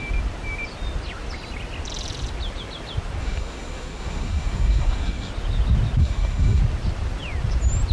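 Small wild birds chirping, with short calls, quick trills and a falling whistle near the end, over an uneven low rumble that grows louder toward the end.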